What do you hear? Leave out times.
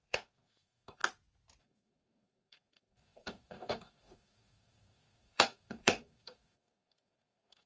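DDR3 memory modules being pressed into a motherboard's DIMM slots, the slot latches snapping shut as each module seats. About ten sharp clicks come in small groups, some in quick pairs, with near quiet between.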